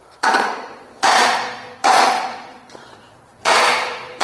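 Hammer blows on a steel Land Cruiser BJ40 chassis rail, straightening a bend in the frame: five strikes, each ringing briefly, the last two after a short pause.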